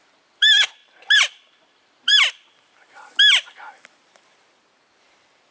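Four short, loud elk mews about a second apart, each a high squeal that falls steeply in pitch.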